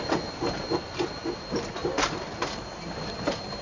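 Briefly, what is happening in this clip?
Steam locomotive working past at close range.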